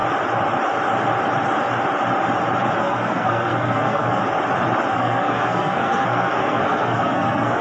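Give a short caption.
A steady machine noise: an even hiss with a constant mid-pitched whine over a low hum, unchanging.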